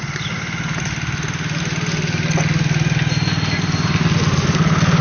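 An engine running steadily with a fast, even low pulse, growing gradually louder.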